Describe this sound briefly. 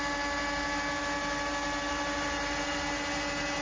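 CNC router spindle running at a steady high speed with a whine of several held tones, its bit milling a raised-panel profile into a softwood panel.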